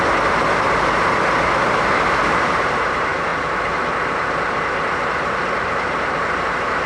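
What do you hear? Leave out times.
JNR Class DD51 twin-engine diesel-hydraulic locomotives running steadily at close range.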